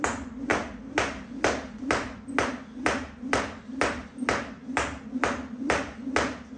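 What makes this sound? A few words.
skipping rope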